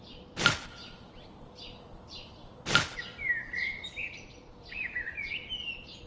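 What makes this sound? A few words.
sugarcane knock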